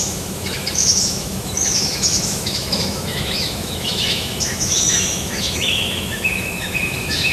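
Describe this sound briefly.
Small songbirds chirping and singing continuously in a busy, overlapping chorus, over a steady low background rumble.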